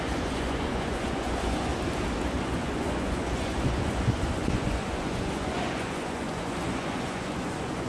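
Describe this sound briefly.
Electric train pulling out of the station: its motors give several rising whines over the rumble and clatter of the wheels.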